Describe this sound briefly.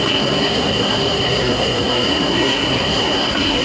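Camcorder background noise, slowed to half speed: a steady hiss with a constant high-pitched whine and a low hum, and a few faint ticks.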